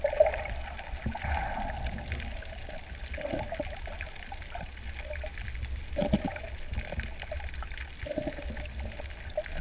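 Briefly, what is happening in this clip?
Muffled underwater water sounds while snorkeling: sloshing and gurgling over a steady low rumble, with scattered short clicks.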